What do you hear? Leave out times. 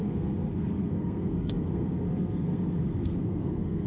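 Steady low rumble of cabin noise inside an Airbus A320 in flight on approach.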